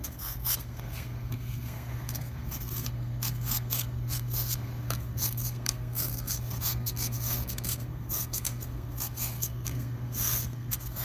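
Small, irregular scratching and rubbing strokes as leftover solder is scraped off the bare die of a delidded Xeon CPU, over a steady low hum.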